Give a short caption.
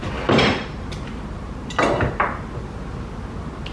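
Kitchen items being set down and shifted on a countertop, including a wooden knife block and its knives: a run of knocks and clatters with lighter clicks between.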